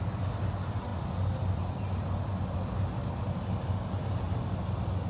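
Steady low hum of outdoor background noise with no clear single event.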